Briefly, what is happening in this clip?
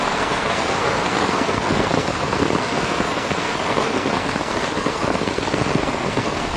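Heavy rain falling steadily on a flooded road, a dense even hiss of drops on standing water.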